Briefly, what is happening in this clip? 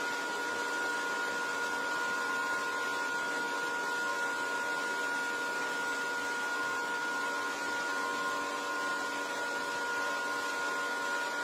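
Pressure washer running steadily: a constant motor whine over the hiss of its water jet spraying a soaped rug.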